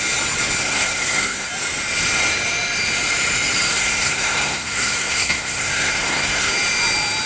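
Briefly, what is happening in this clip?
CNC router spindle running at speed with a steady high whine over a hiss as a quarter-inch upcut bit cuts the outside profile of a wooden guitar body.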